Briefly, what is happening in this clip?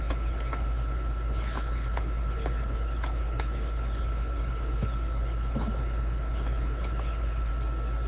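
A steady low hum with a constant thin high tone runs throughout. Over it come faint scattered clicks and scrapes of a knife blade scraping the spines off a nopal cactus pad.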